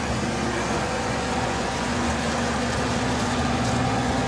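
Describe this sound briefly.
Compact ride-on tractor running with its mower deck and collector fan, vacuuming up fallen leaves: a steady engine hum under a broad rushing noise.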